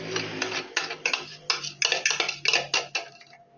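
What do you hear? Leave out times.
A metal spoon scraping and knocking against the inside of a plastic food-chopper bowl as minced onion is scraped out, in a run of quick clicks, taps and scrapes over a low steady hum.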